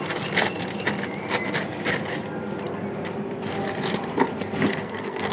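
Rice grains being stirred and handled in a plastic basin: faint, irregular rustling with scattered light clicks.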